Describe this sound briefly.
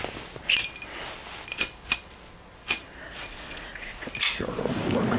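A handheld cigarette lighter being worked.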